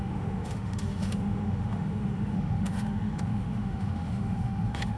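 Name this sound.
eating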